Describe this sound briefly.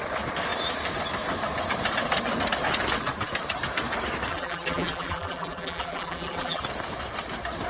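Crawler bulldozer's diesel engine working under load as the machine pushes dirt with its blade, with the steel tracks clattering.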